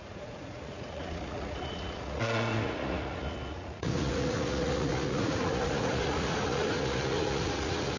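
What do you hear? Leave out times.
Foundry machinery running with a steady hum, first at a degassing rotor turning in a ladle of molten aluminium.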